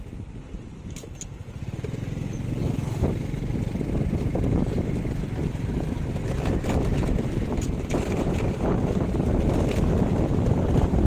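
Motorcycle riding noise: a steady engine and road rumble mixed with wind buffeting the microphone, getting louder about one and a half seconds in.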